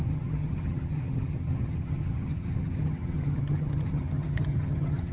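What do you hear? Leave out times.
Jet airliner cabin noise on final approach and landing: a loud, steady low rumble of engines and airflow.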